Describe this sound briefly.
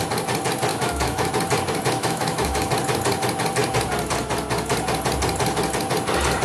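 CNY portable computerized embroidery machine stitching at a steady rapid pace.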